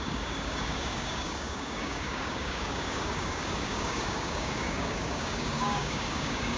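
Steady road traffic noise from cars and vans passing on a city street.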